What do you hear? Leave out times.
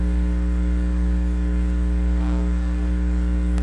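Steady electrical mains hum: a low buzz made of one fixed tone and a stack of evenly spaced overtones.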